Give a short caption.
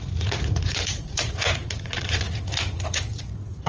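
Clear plastic piping bag crinkling as it is handled.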